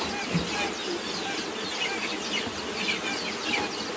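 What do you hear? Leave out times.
Birds chirping and chickens clucking, faint, with a few sharp knocks scattered through.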